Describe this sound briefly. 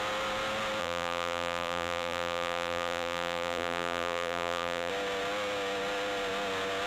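Odyssey off-road buggy's engine running hard at high, fairly steady revs while driving.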